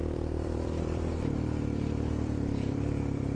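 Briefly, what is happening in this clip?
Yamaha Raptor 700 ATV's single-cylinder four-stroke engine running at trail speed.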